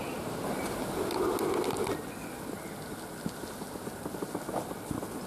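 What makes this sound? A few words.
footsteps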